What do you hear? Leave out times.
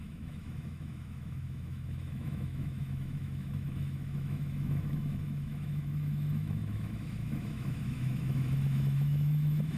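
Toyota Tacoma off-road truck's engine running hard at speed on a dirt road. Its note holds steady and steps up in pitch several times.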